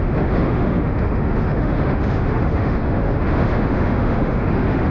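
Wind buffeting the camera microphone on open ice: a loud, steady rumbling rush with no engine tone in it, jumping up suddenly at the start.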